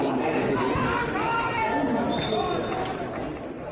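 Indistinct talk from several nearby spectators at a football match, with a thump about a second in and a short high tone a little past halfway.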